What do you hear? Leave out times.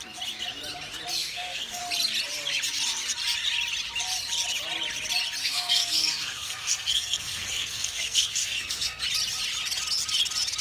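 A crowded flock of budgerigars chattering and chirping without a break, a dense busy warble.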